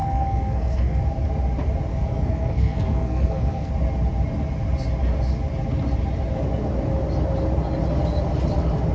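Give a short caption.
Interior of a Class 350 Desiro electric multiple unit running at speed: a steady low rumble of wheels on rail.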